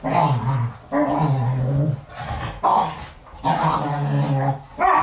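Pet dogs barking over and over, about six long, drawn-out barks in a row.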